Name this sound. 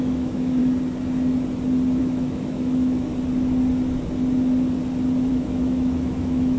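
light rail train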